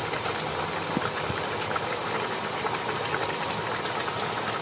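Pot of fish and vegetable soup boiling: a steady bubbling hiss with a few small pops.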